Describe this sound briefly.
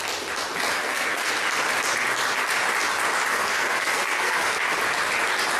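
Audience applauding.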